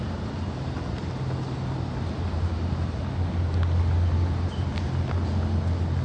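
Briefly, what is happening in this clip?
A steady low mechanical hum with a few faint ticks over it.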